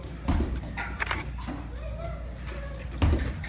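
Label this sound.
footsteps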